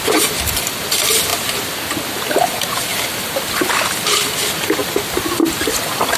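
Scattered rustling and small crackles of grass and leaves being handled by hand as plants are picked, with one sharper, louder click near five and a half seconds in.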